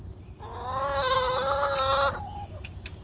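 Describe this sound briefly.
Backyard hens calling.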